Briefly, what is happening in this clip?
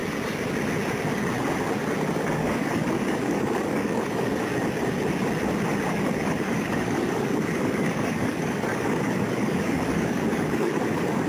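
Freight cars of a passing train rolling by at trackside.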